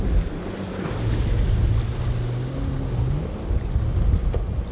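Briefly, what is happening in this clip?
Outboard engines of center-console boats running at speed through choppy water, a low engine drone under the rush of wake, waves and wind on the microphone.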